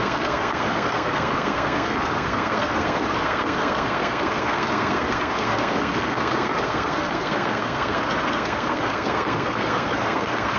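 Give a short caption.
Steady rain falling: an even, soft hiss with a few faint scattered drop taps.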